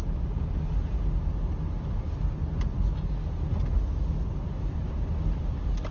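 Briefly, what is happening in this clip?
Car driving on a wet road, heard from inside the cabin: a steady low rumble of engine and tyres.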